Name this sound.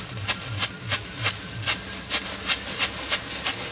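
fireworks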